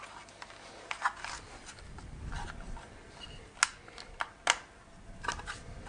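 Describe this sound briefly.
Scattered sharp clicks and small knocks from hands and a tool working inside the plastic electrical box of an air compressor's motor, prying loose a hot-glued switch among the wiring.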